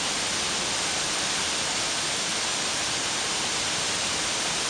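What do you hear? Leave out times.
Steady, unbroken rush of water from Nukui Dam's outlet gates, discharged in wide high-pressure jets.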